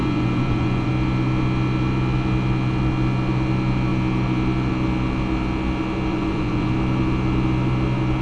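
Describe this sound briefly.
Boeing 757-200 cabin during the climb after takeoff, heard from a window seat beside the engine: a steady engine hum with several held tones over the rush of airflow, unchanging throughout.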